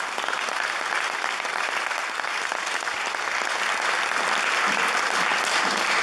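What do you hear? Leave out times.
Concert audience applauding at the close of a solo piano performance.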